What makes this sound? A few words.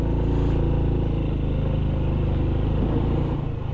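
motorcycle engine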